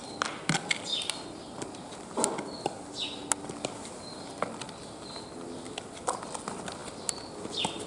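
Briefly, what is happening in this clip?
Black platform stiletto heels clicking and scuffing on a dusty, gritty concrete floor, in irregular steps.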